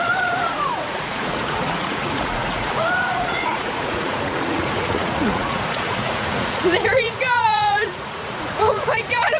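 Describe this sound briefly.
Shallow creek water rushing steadily over a sloping rock slide, with splashing as an inflatable sled rides down it. A voice calls out several times in long, drawn-out cries over the water.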